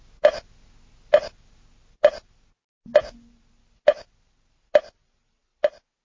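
Wooden fish (mõ) struck in an even beat of about one knock a second, eight short hollow knocks that grow gradually quieter and stop.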